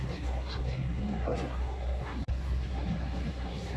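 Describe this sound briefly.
A waterfall tour boat's engine droning low and steady under a crowd of passengers chattering on deck, with a constant rushing noise of water and wind over it.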